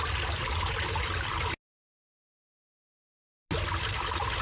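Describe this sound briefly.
Creek water running and trickling over rocks, a steady rushing sound under a low rumble.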